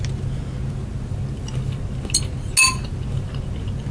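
Two clinks of hard objects about half a second apart, the second loud and sharp with a brief ringing tone, over a faint low hum.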